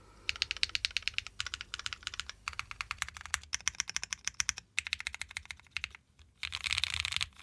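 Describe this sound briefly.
Typing on a Neo65 mechanical keyboard with a carbon-fibre plate, no case foam, lubed and filmed Nixie switches and GMK ABS keycaps.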